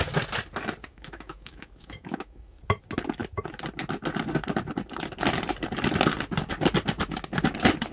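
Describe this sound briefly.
A wooden spatula scraping and squishing softened butter around a ceramic mixing bowl in quick irregular strokes as the butter is creamed by hand.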